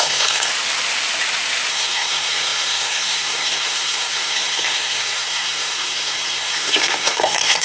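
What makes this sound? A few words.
liquid pouring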